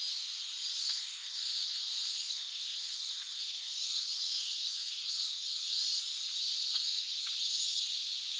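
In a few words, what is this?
cicada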